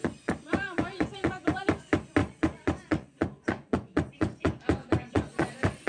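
Rapid, even knocking on a hard surface, about five knocks a second without a break. A voice is heard briefly over the knocking about half a second in.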